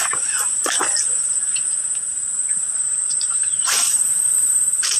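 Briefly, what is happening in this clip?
Steady high-pitched drone of insects, with a handful of sharp clicks and taps scattered through it.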